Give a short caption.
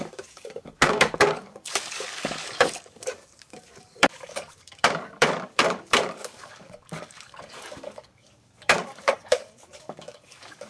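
Button mushrooms being washed by hand in water in a stainless steel bowl and plastic colander: water sloshing and splashing, broken by many sharp clatters and knocks.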